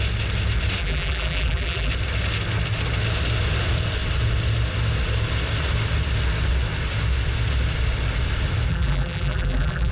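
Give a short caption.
Mk3 Toyota Supra's 1JZ-GTE VVT-i turbocharged straight-six and exhaust running steadily at cruise, a loud low drone with road noise.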